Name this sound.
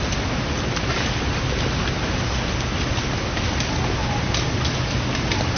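ambience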